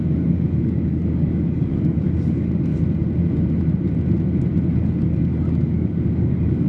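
Steady, low cabin rumble of a Boeing 737-800 in flight, its CFM56-7B engines and the airflow heard from a window seat over the wing.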